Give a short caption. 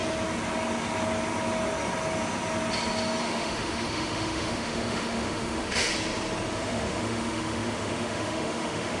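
CAT 387-9433 HEUI injector firing on a CAT900 injector test bench.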